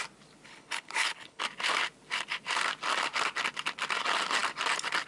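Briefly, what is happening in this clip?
Small chewing-gum packet handled and crinkled right up against a microphone.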